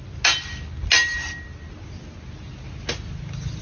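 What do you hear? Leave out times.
Five sharp metal-on-metal knocks in quick succession, a hoe head striking the top of a metal patio-umbrella pole to drive it into the soil, two of them ringing briefly.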